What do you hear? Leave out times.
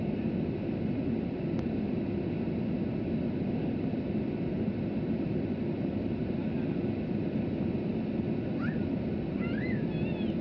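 Steady engine and airflow noise of an aircraft in flight, heard inside the cockpit, a loud even rush with no change in level.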